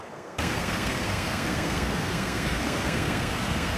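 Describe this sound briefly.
Okatse waterfall: falling water making a dense, even rush.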